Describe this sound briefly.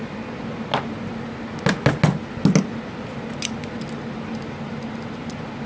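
Small sharp clicks and taps of brass padlock parts and a hand tool as the lock is taken apart.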